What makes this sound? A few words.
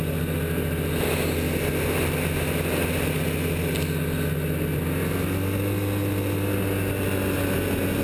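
snowmobile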